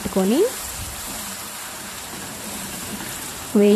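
Tomato and red-chilli chutney frying in oil in a nonstick kadai: a steady, soft sizzling hiss.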